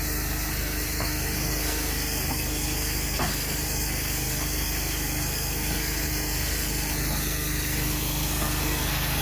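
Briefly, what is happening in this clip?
DR class 52 steam locomotive 52 8154-8 standing at the platform with steam up: a steady hiss of steam over a steady low hum, with a few faint clicks.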